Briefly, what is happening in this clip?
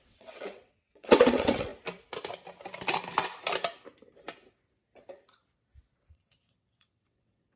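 A small glass nail-polish bottle being handled.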